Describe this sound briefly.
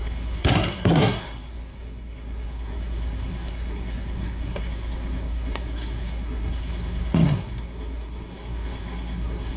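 Hand-tool work on a CV axle boot: the metal clamp band being cut with side cutters and the rubber boot worked off the joint.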